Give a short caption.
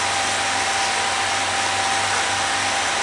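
Steady whirring of a 3D printer's cooling fans, with a constant thin whine over it.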